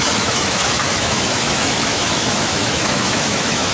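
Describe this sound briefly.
Loud, steady rush of a flash-flood torrent of muddy water pouring down a street, an even noise with no pitch.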